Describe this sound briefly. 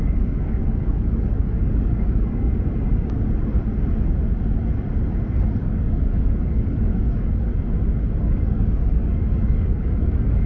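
E7 series Shinkansen running at high speed, heard from inside the passenger cabin: a steady, loud low rumble of running and air noise.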